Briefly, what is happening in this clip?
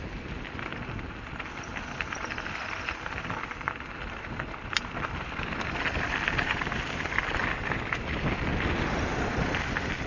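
Downhill mountain bike running fast over a rough dirt trail, heard from a camera on the rider: steady tyre and wind noise with constant rattling and knocking from the bike over bumps.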